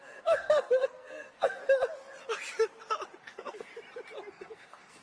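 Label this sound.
laughter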